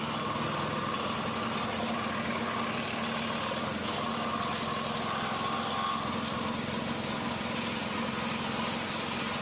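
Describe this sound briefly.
Grass chopper (forage cutter) running steadily at full speed while green leaves and stalks are fed into it and cut up.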